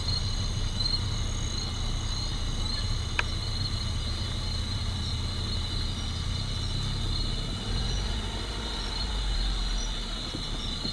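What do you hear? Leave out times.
Night chorus of crickets and other insects, a steady pulsing trill at several high pitches, over the low steady hum of an idling vehicle engine.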